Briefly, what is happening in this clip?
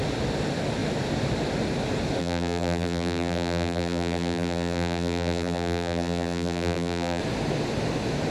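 Steady rush of a small creek waterfall pouring into a deep pool, a constant roar of falling water.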